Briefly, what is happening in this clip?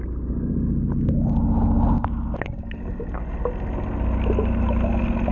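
Underwater sound from a camera beneath a boat's hull.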